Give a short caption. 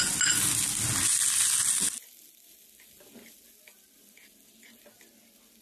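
Chopped onion, capsicum, tomato and green chillies sizzling in hot ghee in a steel frying pan, with a metal spatula clicking against the pan.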